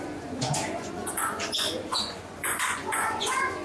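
Table tennis rally: the ball clicking sharply off the paddles and bouncing on the table, about nine hits a fraction of a second apart, coming quicker in the last couple of seconds.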